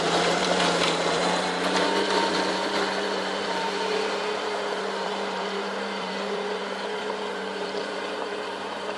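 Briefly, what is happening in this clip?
Crawler bulldozer's diesel engine running steadily under load.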